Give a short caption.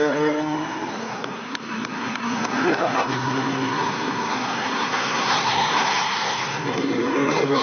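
Several rally cars driven flat out in succession, their engines revving hard and repeatedly climbing and dropping in pitch through gear changes.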